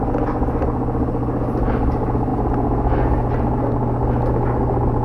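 A steady low hum made up of several fixed tones, with a few faint soft clicks.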